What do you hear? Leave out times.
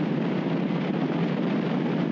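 Steady wind rush and road noise from a vehicle driving at speed, heard through a camera mounted on the outside of the vehicle.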